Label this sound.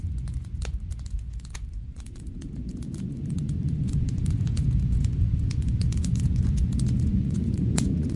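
wind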